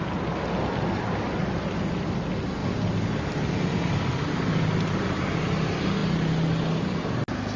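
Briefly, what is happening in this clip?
Roadside traffic noise: motor vehicles running and passing on a busy street.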